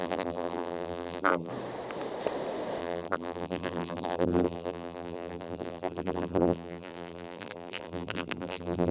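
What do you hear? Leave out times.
Breaking surf and whitewater rushing and sloshing around a sea kayak's hull and deck, rising in louder surges as waves break over the bow. Now and then there is a sharp knock.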